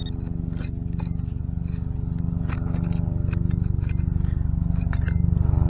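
Repeated scraping and clinking of a digging tool in hard soil while a metal-detector target is dug out, over a steady low hum that grows slightly louder.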